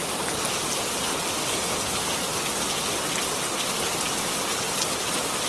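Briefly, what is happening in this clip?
Steady heavy rain.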